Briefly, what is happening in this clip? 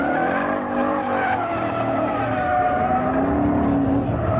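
Ford Mustang drifting: the engine revs up and down, its pitch rising and falling a couple of times, while the rear tyres skid and squeal.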